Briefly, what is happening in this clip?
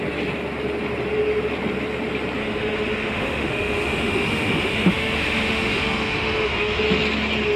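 SANY crawler excavator working: the diesel engine runs steadily under load with a steady whine that drops out now and then as the bucket digs gravel and mud.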